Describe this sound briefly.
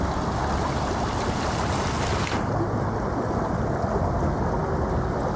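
Muddy floodwater rushing steadily down a swollen wadi channel, with wind buffeting the microphone.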